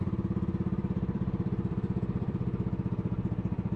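Small engine of an outrigger fishing boat (bangka) running steadily at cruising speed, with a rapid, even putter.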